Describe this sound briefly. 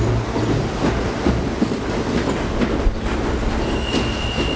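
NYC Subway R160 train pulling out and running past along the platform: a steady rumble and clatter of wheels on rail with a few sharp knocks.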